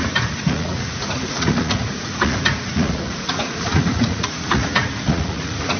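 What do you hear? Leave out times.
Automatic coffee-bag valve welding machine running: its vibratory bowl feeders give a steady hum, over a high hiss, with frequent irregular clicks and clacks from the machine's mechanism.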